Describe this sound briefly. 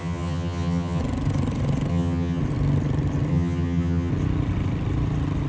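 An engine idling with a steady, even hum.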